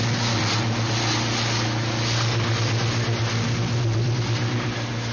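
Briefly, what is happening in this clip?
115 hp Yamaha outboard running steadily at cruising speed, heard as a constant low drone from inside the boat's pilothouse.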